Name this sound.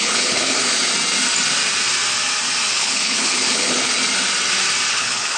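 cordless drill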